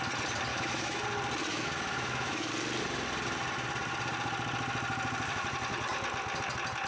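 Small single-cylinder four-stroke engine of a motor tow-sled (motosobaka) running steadily. Its governor lever is being pushed toward low throttle by an over-long spring, which the owner blames for the engine starting and running wrongly.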